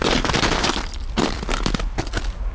sonopoetic path - broken maple tree